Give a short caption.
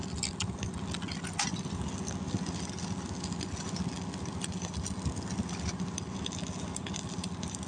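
Small fire of dry twigs and leaves burning, with faint scattered crackles and pops.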